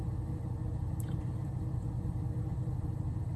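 Steady low rumble of a standing car, heard from inside the cabin, with one faint click about a second in.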